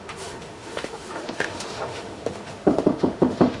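Footsteps crossing a room, with scattered light knocks that come closer together and louder near the end.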